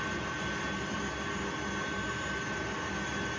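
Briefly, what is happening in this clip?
Steady whirr of a kitchen appliance motor with a constant high whine, unchanging throughout.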